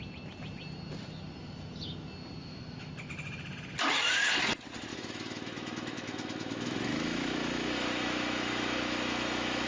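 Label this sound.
portable generator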